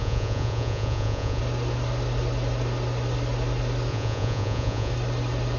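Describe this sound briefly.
Steady low mechanical hum with an even hiss over it, unchanging throughout, as from a running motor or fan.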